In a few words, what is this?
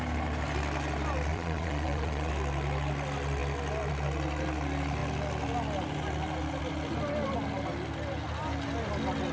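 tractor engine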